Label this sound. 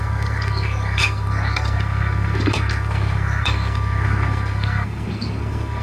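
pouring water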